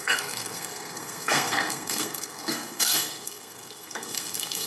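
Slit green chilies and curry leaves sizzling in a little hot oil in a steel pan, with sharp knocks of a wooden spatula against the pan as they are stirred, the loudest about three seconds in. The sizzle grows louder near the end.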